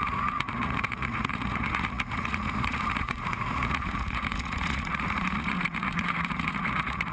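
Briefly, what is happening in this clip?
Racing kart engine running at race pace.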